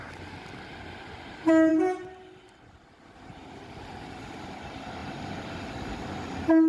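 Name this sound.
train horn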